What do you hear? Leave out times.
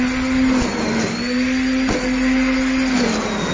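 Black & Decker GrassHog 800 W corded electric string trimmer running and cutting grass.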